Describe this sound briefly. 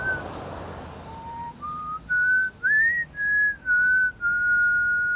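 A person whistling a slow tune, held notes stepping up and down with small slides between them.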